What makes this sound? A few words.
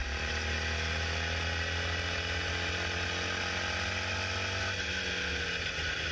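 race car engine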